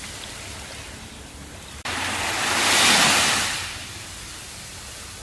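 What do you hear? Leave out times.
Small waves breaking and washing up a sandy beach, the surf swelling and fading in turn.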